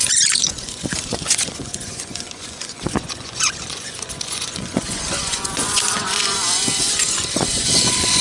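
Mechanics' metal tools clicking and knocking on a Honda underbone motorcycle's engine as its clutch cover is taken off to check the clutch for wear, with a buzzing, wavering whine in the second half.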